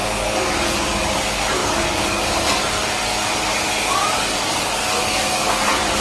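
Hydraulic peanut oil press machinery running: a steady whir with a constant electric hum.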